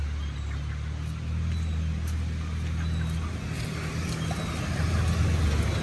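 Street traffic on a rain-wet road: a steady low engine hum under an even hiss.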